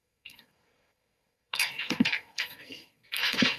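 Close-up rustling and clicking handling noise, as if the microphone or recording device is being touched. It starts about one and a half seconds in after near silence and comes in several crackly bursts with sharp clicks.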